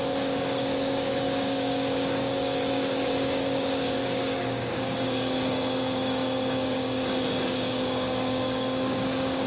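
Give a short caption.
Truck engine droning steadily at highway cruising speed, heard from inside the cab with road noise.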